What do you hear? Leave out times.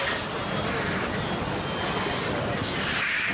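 MX-14G automatic thermoforming and stacking machine running.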